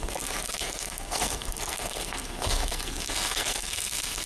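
Floam fizz slime, micro floam beads mixed with snow fizz, squeezed and stretched by hand, giving a run of fine crunchy crackles with a few sharper pops.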